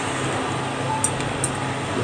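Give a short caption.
Chopped onions sizzling in hot oil in a pot, stirred with a wooden spatula.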